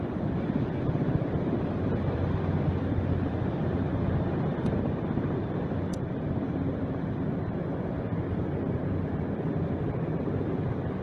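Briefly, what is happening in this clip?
Sikorsky S-58 heavy-lift helicopter hovering close overhead with a sling load, its rotor and engine running steadily and loudly with a low hum.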